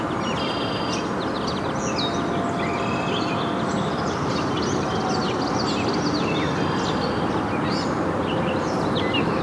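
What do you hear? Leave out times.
Small birds chirping and calling on and off, many short notes, over a steady low rushing background noise.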